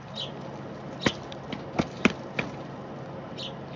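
Mourning doves pecking at a pile of sunflower and millet seed close to the microphone: a string of sharp pecks, the loudest four bunched together in the middle. A short high bird chirp sounds near the start and again near the end.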